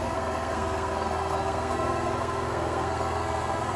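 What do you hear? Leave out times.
Hotpoint WMFUG742 washing machine's brushed motor, hotwired straight to mains with no speed control through the winding the owner takes for the spin coil, running and turning the drum by its belt. It makes a loud, steady whine of several tones.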